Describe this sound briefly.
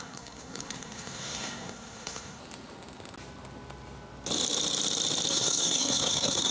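Mini hot-air Stirling engine: a few light clicks and knocks in the first part.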